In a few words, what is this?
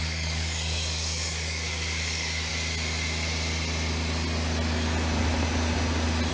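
air compressor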